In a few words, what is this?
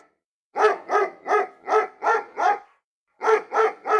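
dog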